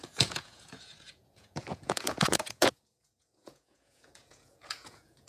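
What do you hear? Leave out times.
Handling noise from a plastic DVD case and a portable DVD player being handled close by: irregular clicks, knocks and short rustling scrapes, in several clusters.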